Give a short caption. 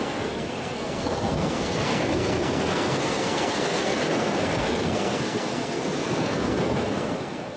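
Ocean surf breaking and washing onto a sandy beach, with wind rumbling on the microphone.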